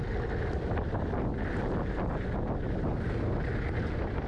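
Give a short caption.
Wind rushing over the camera microphone and knobby mountain-bike tyres rolling on a dirt and gravel trail during a fast descent.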